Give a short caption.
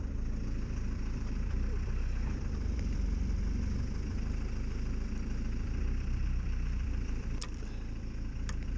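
Telehandler's diesel engine running steadily, with a few scattered sharp clicks and knocks.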